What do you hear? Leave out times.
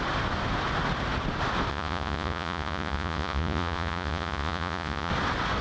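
Steady wind rush and road noise of a vehicle driving at freeway speed, heard through an exterior-mounted action camera, with wind buffeting the microphone.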